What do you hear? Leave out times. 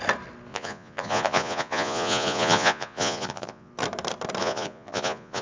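Power Fist 5-inch angle grinder, plugged in while burning out, crackling and popping irregularly over a faint low hum as its motor smokes: the sound of an electrical short and arcing inside the motor.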